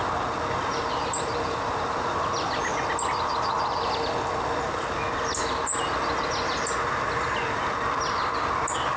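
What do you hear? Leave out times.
Songbirds calling.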